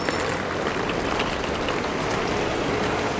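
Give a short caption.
Steady city street traffic noise from passing cars and taxis.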